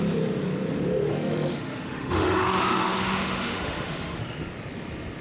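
Motor scooter engine running steadily while riding, over a rushing haze of road and wind noise; the sound changes abruptly about two seconds in, with a different engine tone that then slowly fades.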